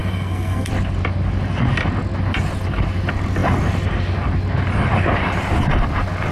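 ATV engine idling steadily, with a few sharp knocks and clunks over it, the loudest about one and a half seconds in and again about five and a half seconds in.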